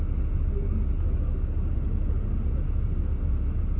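Steady low rumble of a double-decker bus's engine and body, heard from inside the upper deck while the bus edges forward in slow traffic.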